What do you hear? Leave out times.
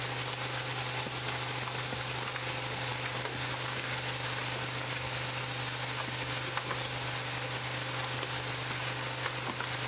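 Cold-mix pothole-filler mixer running steadily: a constant low motor hum under a continuous gritty churning as the bitumen and aggregate are mixed.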